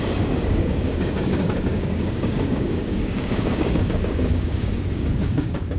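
Double-stack container freight train rolling past close by: the well cars give a loud, steady low rumble, with a run of sharp wheel clicks near the end.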